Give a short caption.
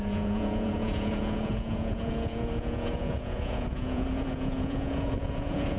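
Interior sound of an ITR-spec BMW 325i (E36) race car's 2.5-litre straight-six working hard at speed. Its pitch climbs through each gear and drops back at shifts and lifts, over a steady rush of road noise.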